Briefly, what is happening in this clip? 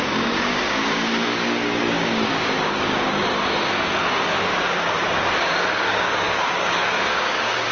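Steady, dense city traffic noise.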